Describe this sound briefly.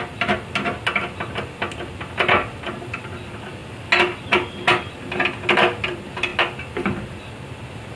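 Hand screwdriver turning screws into a metal bracket on top of an 852D soldering rework station.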